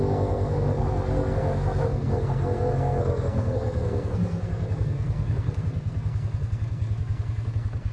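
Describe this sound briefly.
ATV engine running under load while wading through deep muddy water.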